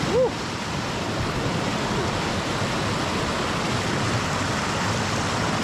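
River water rushing steadily over rocks in a loud, even wash. A short voice-like sound rises and falls about half a second in.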